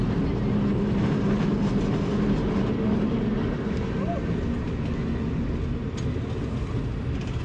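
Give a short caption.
San Francisco cable car running uphill, the steady rumble and hum of the car on its rails and moving cable.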